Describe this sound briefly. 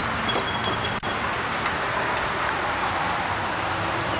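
A vehicle engine idling steadily, a low hum under outdoor noise.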